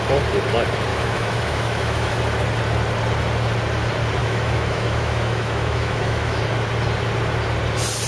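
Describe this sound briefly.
Diesel multiple-unit train idling at a station platform, a steady pulsing low throb.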